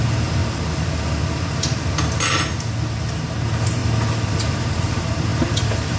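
A silicone spatula stirring minced beef in a frying pan, with one short utensil clatter about two and a half seconds in and a few light clicks, over a steady low hum.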